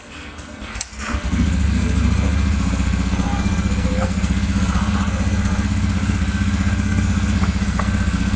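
A small engine starts about one and a half seconds in and then runs steadily at idle with a low, pulsing hum.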